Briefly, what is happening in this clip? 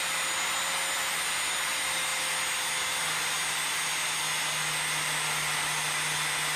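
Electric angle grinder running steadily under load, its abrasive disc grinding rust and pitting off the steel blade of an antique hatchet head.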